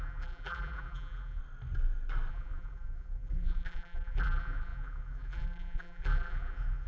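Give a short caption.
Squash rally.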